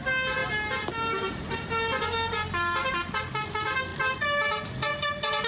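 Multi-tone 'telolet' horn of an Indonesian tour bus, a Basuri-type horn, playing a fast tune of stepped notes over a low rumble of the bus.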